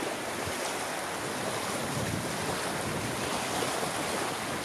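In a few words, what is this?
wind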